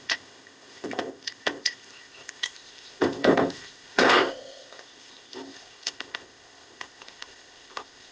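Small metallic clicks and clinks of a ring spanner and hydraulic fittings being handled, with two louder clunks about three and four seconds in as metal parts are set down on the tractor's steel bonnet, the second ringing briefly.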